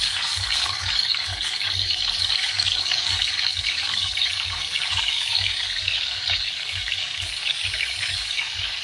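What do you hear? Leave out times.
Fish frying in hot oil in a wok: a steady sizzle and crackle.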